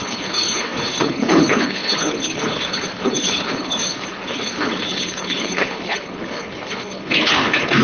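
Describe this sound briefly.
A boat trailer on a hand-pushed trailer dolly rolling across a concrete driveway: a steady rumble of small wheels with metal rattling and a few knocks.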